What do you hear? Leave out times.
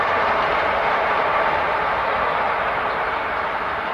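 Intermodal freight train rolling away along the track, the rumble of its wagons' wheels on the rails fading steadily as it recedes.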